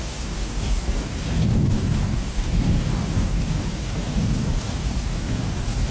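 Steady rain falling, with a low roll of thunder that swells about one and a half seconds in and rumbles on beneath it; the rain cuts off abruptly near the end.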